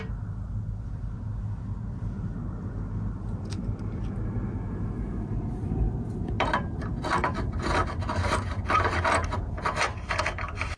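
Objects being handled and rubbed while gear is set up, scraping and rustling over a low steady hum, growing busier with many sharp clicks and scrapes for the last few seconds before cutting off suddenly.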